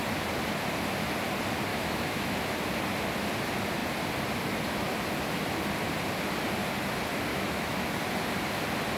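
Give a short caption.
Steady rain falling on leafy trees: an even, unbroken hiss.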